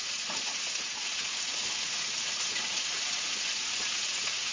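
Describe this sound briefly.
Vegetable pieces sizzling steadily in hot coconut oil in an aluminium pressure cooker as they are sautéed.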